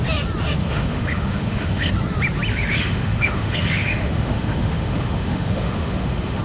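A flock of waterbirds on the lake calling: a burst of many short, overlapping calls in the first half, then dying away. A steady low rumble runs underneath.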